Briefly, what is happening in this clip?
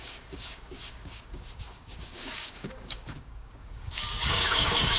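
Cordless drill boring bolt holes down through a van's plywood floor lining and steel floor. The motor runs at a steady whine in three long runs.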